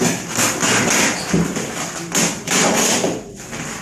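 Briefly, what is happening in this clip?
Plastic parcel wrapping and packing tape being slit with a utility knife and torn open by hand.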